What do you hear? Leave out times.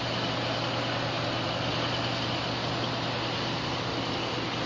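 Oil drilling rig machinery running.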